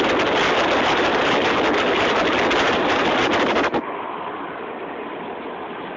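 Wind buffeting the microphone at an open window of a moving car, loud and rough, cutting off abruptly almost four seconds in. After that, the steady road noise inside the car cabin.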